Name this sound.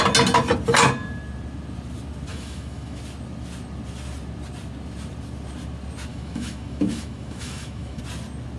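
paintbrush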